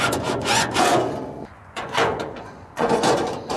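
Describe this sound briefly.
Stainless-steel pellet-grill parts being refitted by hand: repeated metal clanks, knocks and scraping as pieces are set down, slid and fitted into place.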